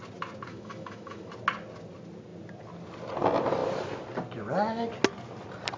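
Small metallic clicks and ticks as the oil drain plug is threaded back into a Toyota Camry's oil pan by hand. A rustle follows a little past halfway, then a brief voice sound and one sharp click near the end.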